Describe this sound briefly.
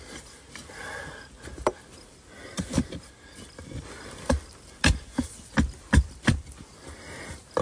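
Hand digging at a rock hollow: irregular knocks, clinks and scrapes of stone on stone and gritty soil as loose stones are struck and pried out.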